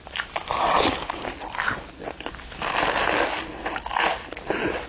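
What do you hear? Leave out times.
Close-up mouth sounds of a person biting and chewing a crispy fried pastry: a steady run of irregular crisp crackles, with a few louder crunchy bites.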